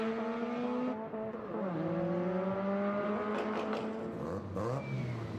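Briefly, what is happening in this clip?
Big-turbo Mazda RX-7 FD's engine run hard on a drag strip, its pitch repeatedly climbing and dropping as it revs and fights for traction.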